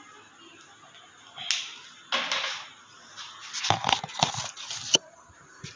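A few scattered knocks and clicks with a short rustle, then a quick run of sharp taps and knocks about three and a half seconds in.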